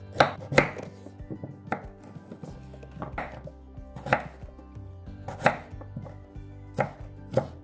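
Kitchen knife slicing fresh ginger on a wooden cutting board: a dozen or so sharp knocks of the blade on the board at an uneven pace, roughly one every half second to a second.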